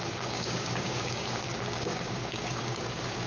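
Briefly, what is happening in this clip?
Thick peanut-sauce stew with eggplant and string beans simmering in a pot, a faint steady bubbling.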